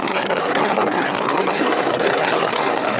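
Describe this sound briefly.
Inside a car accelerating hard.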